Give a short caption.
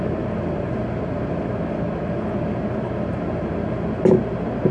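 Steady room noise.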